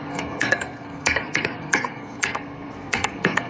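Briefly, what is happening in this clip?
Typing on a computer keyboard.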